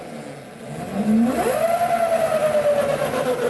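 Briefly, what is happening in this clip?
The mini moto pit bike's 36-volt electric motor and drivetrain spinning up with the wheel free.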